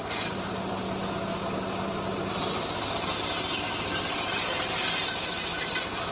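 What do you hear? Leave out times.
Homemade circular saw bench ripping mahogany.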